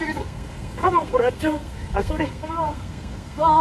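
A person's high, excited calls in several short bursts, cheering a running dog on.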